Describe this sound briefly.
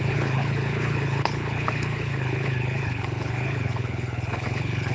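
Small motorcycle engine running steadily while being ridden along a dirt path.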